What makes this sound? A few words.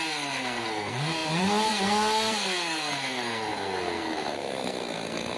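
chainsaw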